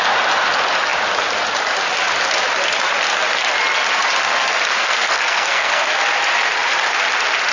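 Theatre audience applauding steadily, an applause break after a stand-up comedy punchline.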